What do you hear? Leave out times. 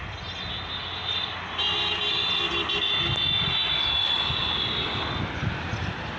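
A motor vehicle passing by.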